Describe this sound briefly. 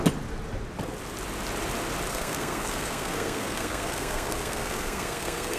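A backpack pulled out of a coach's luggage hold, with a few knocks and thuds over a low rumble.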